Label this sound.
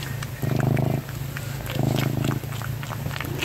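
cat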